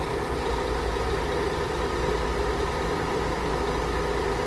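Diesel coach engine running steadily, a constant hum with no revving or change in pitch.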